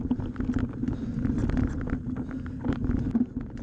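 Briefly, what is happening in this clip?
Mountain bike riding over a dirt forest trail, heard from a bike- or rider-mounted action camera: a steady hum of tyres on the dirt, dense rattles and knocks from bumps, and wind buffeting the microphone.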